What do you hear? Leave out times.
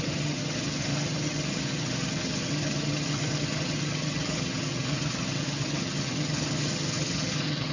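A small engine running steadily at an even pitch, with the hiss of artificial rain spray falling on wet pavement.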